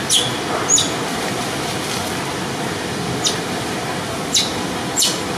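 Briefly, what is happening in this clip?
Short, sharp, high-pitched bird chirps, each falling steeply in pitch, about six of them at irregular intervals over a steady hiss.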